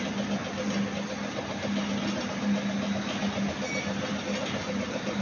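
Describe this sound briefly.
Metal lathe running with a tailstock drill boring into a spinning metal bar: a steady machine hum.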